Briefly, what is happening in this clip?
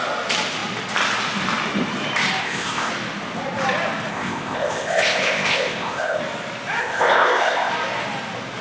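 Ice hockey game play: repeated thumps and knocks of the puck, sticks and players against the boards and ice, with indistinct shouting from players and spectators.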